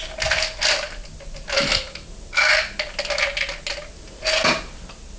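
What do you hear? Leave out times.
A plastic pill bottle being handled and opened at a kitchen counter: a run of light clicks and small knocks.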